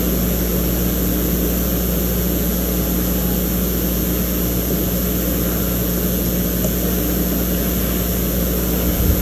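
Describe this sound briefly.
Steady hum and hiss of a large legislative chamber's room tone held in silence.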